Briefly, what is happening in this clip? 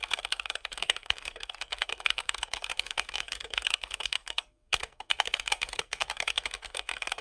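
Fast, continuous typing on a HyperX Alloy Origins Core aluminium tenkeyless mechanical keyboard with HyperX Red linear switches: a dense run of key clacks, broken by a few brief pauses.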